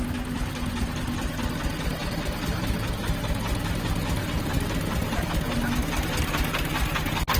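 Diesel engines running steadily, a mini excavator's engine together with a three-wheeled công nông farm truck's single-cylinder diesel idling with a fast knocking beat. A brief break comes near the end, after which the truck engine's firing beat is heard close up.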